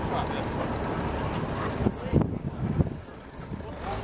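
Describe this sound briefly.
A steam road roller running close by, with indistinct voices of people around it.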